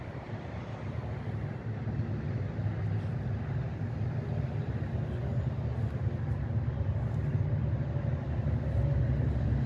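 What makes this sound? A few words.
vehicle engine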